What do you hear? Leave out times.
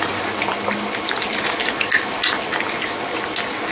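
Cats eating wet cat food from glass bowls: faint wet licking and chewing with irregular small clicks of tongue and teeth against the glass.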